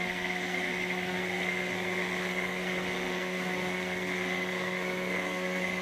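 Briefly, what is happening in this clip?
Stick blender's motor running at its lowest speed, a steady even hum, with the blade head held still at the bottom of a jar of egg white and oil as the mayonnaise starts to emulsify.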